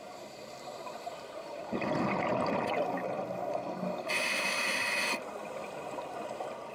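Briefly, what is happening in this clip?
Scuba regulator breathing underwater, three full breaths.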